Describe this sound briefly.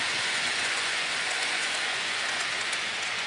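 OO gauge model train running past on the track, a Bachmann Class 90 locomotive hauling mail coaches.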